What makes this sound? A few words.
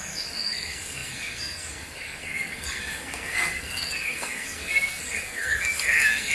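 bird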